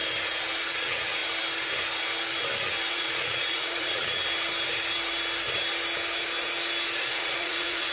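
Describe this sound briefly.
Bajaj Majesty HM01 electric hand mixer running at a steady speed, its twin steel beaters whipping chilled cream in a stainless steel bowl: an even motor whine with the churning of the beaters.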